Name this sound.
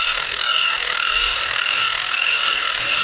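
angle grinder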